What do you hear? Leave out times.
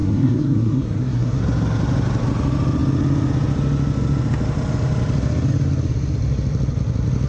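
Yamaha motorcycle engine running at low speed in town traffic, throttle opening and closing as it pulls away from a crawl and picks up speed, heard from the rider's seat with some wind noise.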